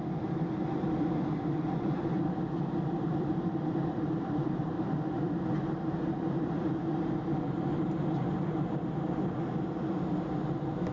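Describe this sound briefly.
Steady cabin noise of a Boeing 737-700 in flight, heard from a window seat over the wing: the drone of its CFM56-7B turbofan engines mixed with rushing airflow, even and unchanging.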